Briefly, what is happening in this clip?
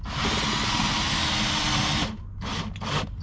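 Electric drill-driver driving screws to fix a PVC pipe socket to a rooftop tent's floor.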